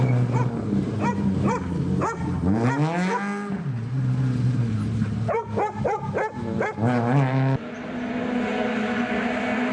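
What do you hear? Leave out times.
Peugeot 208 rally car's engine revving hard, its pitch climbing steeply as it accelerates and dropping between gears over several passes.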